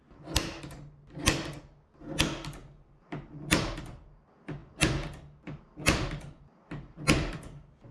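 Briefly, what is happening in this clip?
Center punch striking an aluminium spar cap strip, marking the hole positions for pre-drilling.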